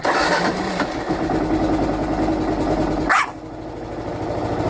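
Kawasaki KLR650's single-cylinder engine running at idle with a steady low thumping. A single short, sharp yap from a Pomeranian rises above it a little over three seconds in.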